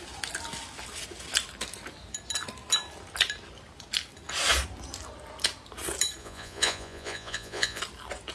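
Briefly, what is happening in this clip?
Chopsticks clicking and scraping against a ceramic rice bowl held up to the mouth: many quick, irregular clinks as rice and greens are shovelled in.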